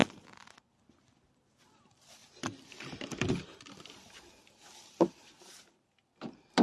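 Footsteps and handling noise: scattered rustles, clicks and light knocks, with a louder thump near the end.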